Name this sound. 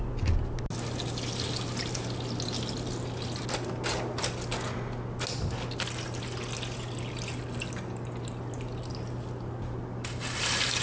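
pouring water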